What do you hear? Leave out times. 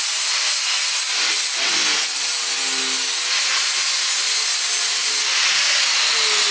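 Angle grinder scouring surface rust off a steel race-car chassis: a continuous grinding hiss of the wheel on metal over a steady high whine from the tool.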